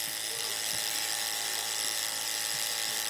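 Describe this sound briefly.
Small 12 V DC diaphragm water pump running steadily under battery power, pumping water through a plastic tube.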